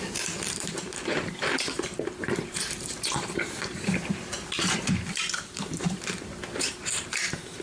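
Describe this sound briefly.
Snow crab legs being cracked and picked by hand: irregular crackling snaps of shell and wet squishing clicks as the meat is pulled out, over a faint steady hum.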